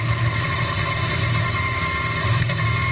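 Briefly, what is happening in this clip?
Small-block Chevrolet V8 of a 1965 BTM Cheetah roadster running at racing speed under full load, its pitch climbing through the revs and holding, several times over. The loud engine note is heard from the open cockpit with rushing noise behind it.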